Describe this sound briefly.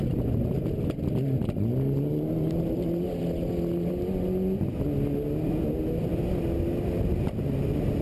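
Rally car engine running hard through the gears, its pitch climbing and dropping back at each shift, over and over.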